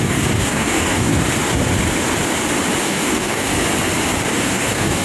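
Rushing water of a small mountain stream tumbling over rocks, a loud steady hiss, with wind buffeting the microphone in low rumbling gusts. The sound drops sharply to a quieter level near the end.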